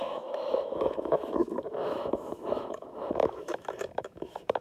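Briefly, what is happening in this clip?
Handling noise: scraping, knocks and rustles as the camera and items on the table are moved about.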